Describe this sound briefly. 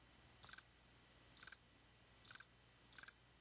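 A cricket chirping.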